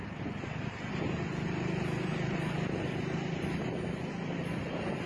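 Motorcycle engines running while riding in traffic, with road and wind noise; the engine hum grows louder about half a second in and then holds steady.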